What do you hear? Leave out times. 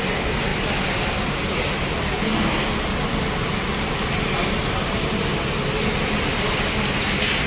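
After a brief gap of silence, a steady low rumble of parked buses' diesel engines idling.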